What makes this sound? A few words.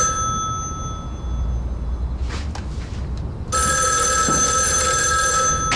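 telephone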